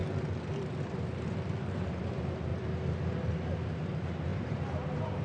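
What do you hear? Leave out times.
Demolition derby car engines running in an indoor arena: a steady, loud, continuous rumble, with people's voices mixed in.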